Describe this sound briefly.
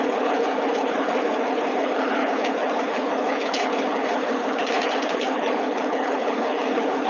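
Steady mechanical drone of machinery running, unchanging throughout.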